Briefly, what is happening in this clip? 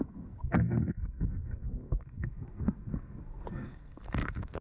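A hooked sea trout splashing at the water's surface, with water sloshing and gurgling around a camera dipped in and out of the water. For long stretches the sound is muffled, as if from underwater.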